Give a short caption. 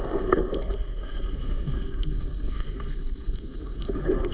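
Steady low rumble of a boat out on the sea.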